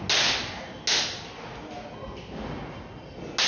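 Firecrackers going off: three sharp bangs, each trailing off in an echo, about a third of a second, just over a second and three seconds in.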